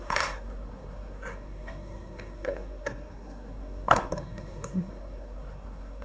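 Plastic Lego bricks clicking and tapping against each other and the wooden tabletop as they are pressed onto a small tower: a few separate light clicks, with one louder knock about four seconds in.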